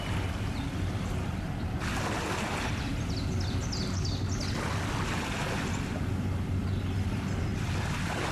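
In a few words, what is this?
waves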